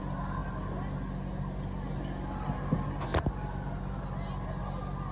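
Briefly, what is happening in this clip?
Steady low hum of a vehicle engine idling, most likely the parked ambulance, with faint background voices.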